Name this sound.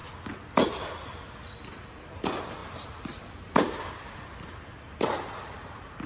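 tennis ball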